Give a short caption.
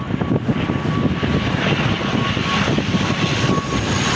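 ATR 72 twin-turboprop on a low approach, its engine and propeller drone with a steady whine growing louder as it comes in.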